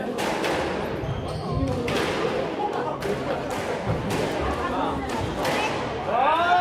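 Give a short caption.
A squash rally.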